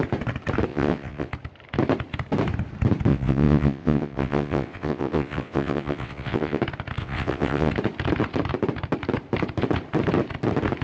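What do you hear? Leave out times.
1.3G aerial display shells bursting overhead.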